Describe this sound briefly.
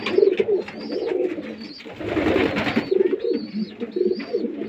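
A flock of fancy pigeons cooing: many low, rolling coos overlap continuously. A faint high chirping repeats above them, with scattered clicks.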